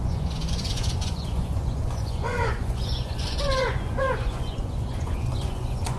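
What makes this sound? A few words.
bird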